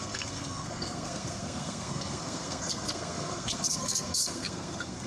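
Steady outdoor background noise, like distant traffic, with a few short sharp high clicks or squeaks about three to four seconds in.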